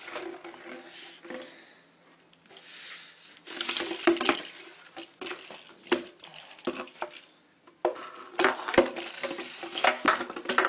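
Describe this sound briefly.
An empty plastic bottle being bitten, pawed and knocked about by a small dog.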